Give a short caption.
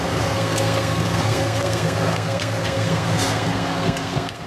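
Several sharp clicks of metal tongs against a wire grill rack as fish fillets are turned, over a steady machine hum from the kitchen.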